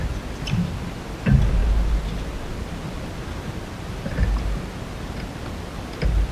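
Wind buffeting the camera microphone in three short low rumbles, over a faint steady outdoor hiss with a few light, distant ticks.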